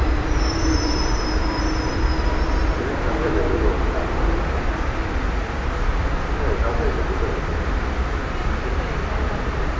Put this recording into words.
A real-time journey on the London Underground from the East End at Bethnal Green to the main line Terminus at Paddington. Recorded with a Sound Devices Mix Pre 3 and 2 Beyer lavaliers.